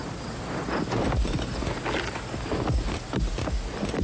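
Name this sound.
knocks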